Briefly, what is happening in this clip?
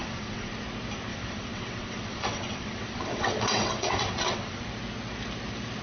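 Metal tongs clicking and scraping against a stainless steel skillet as chicken and vegetables are moved around, in short bursts.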